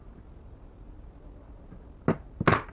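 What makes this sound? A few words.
wood slats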